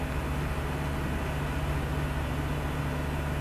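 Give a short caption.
Steady low hum of room background noise, unchanging throughout, with no speech.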